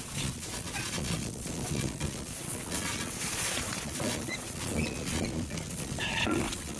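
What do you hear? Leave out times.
A team of two harnessed donkeys walking and pulling a wagon across grass: steady rustle of hooves and wheels in the grass, with small clinks of trace chains and harness hardware.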